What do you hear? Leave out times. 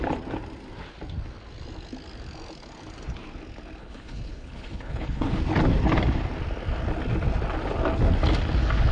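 Canyon Spectral AL 6.0 full-suspension mountain bike ridden downhill over rocky, dusty trail, heard from the rider's chest: tyres crunching over gravel and rock, with the chain and frame rattling over bumps and wind rumbling on the microphone.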